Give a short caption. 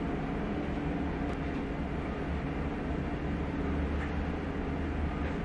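Steady low rumble and hum of room noise.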